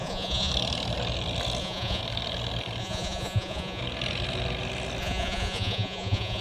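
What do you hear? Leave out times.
Diesel engines of two Fiat tractors, a 600 and a 640, running steadily together under load as they till a flooded rice paddy.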